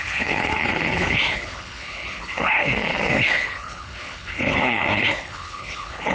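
Rottweiler puppy making noisy breathy grunts while playing, four of them about two seconds apart, each lasting about a second.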